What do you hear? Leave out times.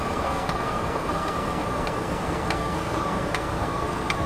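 Inside the cab of a Volvo FH lorry creeping along a wet, muddy farm track: steady engine and tyre rumble with a thin steady whine and scattered light clicks and knocks.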